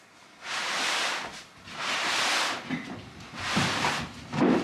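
A large shag rug being lifted, swung round and dragged over a parquet floor: three long swishing rustles, then a short, louder thud near the end.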